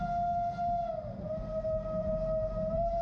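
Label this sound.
steam whistle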